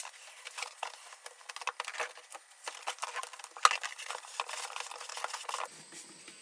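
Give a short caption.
Duct tape being pulled off the roll, torn into strips and pressed onto a cardboard disc, heard as irregular short bursts of ripping and crackling with light handling knocks.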